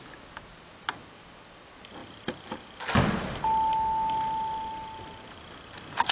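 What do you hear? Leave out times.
Ice-tool picks and crampon points clicking, knocking and scraping on a dry-tooling wall's holds and panels.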